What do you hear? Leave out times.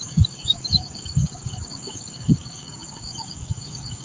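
Steady, high-pitched drone of insects, with scattered faint bird chirps and a few low bumps.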